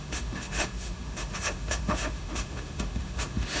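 Marker pen writing on paper: a faint, irregular run of short scratchy strokes as a word is written out by hand.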